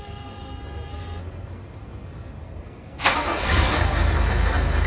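A low steady hum, then about three seconds in the 1979 Mercedes-Benz 300SD's 3.0-litre turbodiesel inline-five cranks, fires suddenly and settles into a steady idle. The engine is already partly warmed up and is started after the glow plugs have preheated.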